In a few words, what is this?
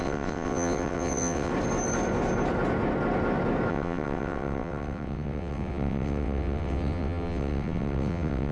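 diesel locomotive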